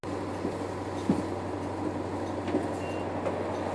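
Cabin noise inside a NovaBus LFS diesel-electric hybrid transit bus: a steady drone from its Cummins ISL9 diesel and Allison hybrid drive, with a low hum. A few short rattles and knocks come through, the loudest just over a second in.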